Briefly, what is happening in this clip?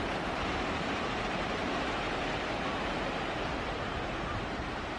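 Strong sea breeze blowing across the microphone, with small waves washing onto a pebble beach.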